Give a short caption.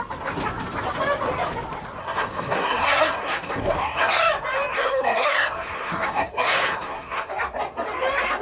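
A coop full of chickens clucking and squawking, with roosters crowing among them, as the birds are caught by hand.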